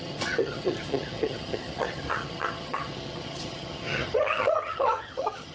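A man laughing: a run of short, evenly spaced 'ha' bursts, about three a second, then a louder fit of laughter near the end, over a steady low hum.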